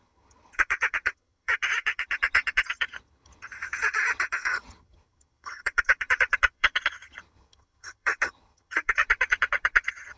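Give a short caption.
Dolphin burst-pulse chatter.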